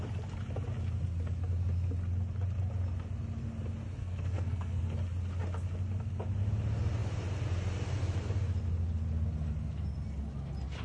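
Heavy diesel engine of a bulldozer running steadily under load, with a few metallic clanks. The engine sound changes abruptly near the end.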